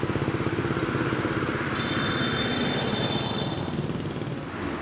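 A small engine running steadily with a fast, even chug. A thin high steady tone joins it for about two seconds in the middle.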